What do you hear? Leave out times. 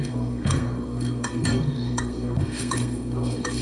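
Kitchen things being handled on a countertop.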